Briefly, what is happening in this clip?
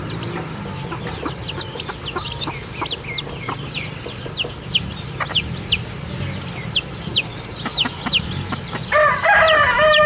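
Newly hatched chicks peeping continually, many short cheeps sliding down in pitch, with a hen's soft clucking.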